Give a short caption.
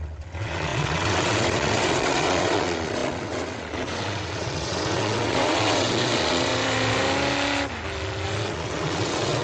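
Several full-size pickup trucks' engines revving hard in a demolition derby, overlapping and rising and falling in pitch over and over above a steady low rumble.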